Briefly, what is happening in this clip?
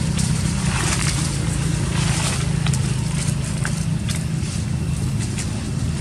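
A steady low engine hum runs throughout, with scattered faint crackles and rustles of dry leaves.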